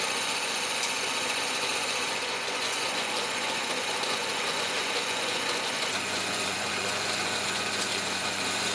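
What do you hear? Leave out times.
Lathe running, its motor humming steadily while a cutting tool shaves the spinning wooden handle blank.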